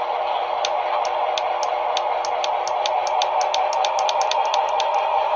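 Broadway Limited HO scale EMD E9 model's DCC sound decoder playing its diesel engine revved up, through the model's small onboard speaker: a steady, tinny drone with sharp clicks that come faster as it goes.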